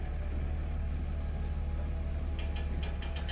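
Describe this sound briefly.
Truck-mounted crane's engine running steadily as it lowers a suspended elephant.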